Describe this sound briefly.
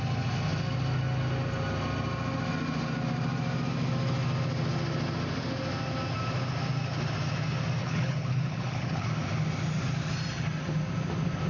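Class 68 diesel-electric locomotive's Caterpillar V16 diesel engine running as it hauls its passenger train slowly through the station.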